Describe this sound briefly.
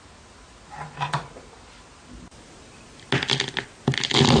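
Dry powdered ingredients poured into a plastic mixing bowl.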